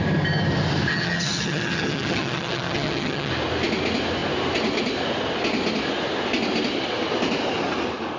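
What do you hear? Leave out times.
GO Transit passenger train with bilevel coaches approaching and passing through the station at speed: a low steady drone as it nears.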